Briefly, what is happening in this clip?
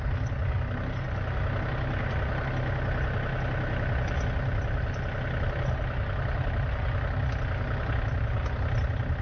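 John Deere 2038R compact tractor driving, its diesel engine running steadily, with homemade tire chains rattling and clinking against the driveway as the wheel turns.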